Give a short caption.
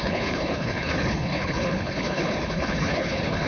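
Freight train of covered hopper cars passing at speed: the steady noise of steel wheels running on the rails.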